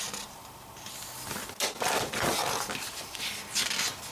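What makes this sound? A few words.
book pages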